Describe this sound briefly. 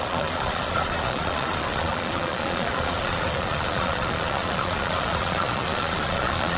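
Lockheed C-5M Super Galaxy's four General Electric F138 turbofan engines running at low power as the aircraft taxis, a steady jet rumble with a few constant tones held through it.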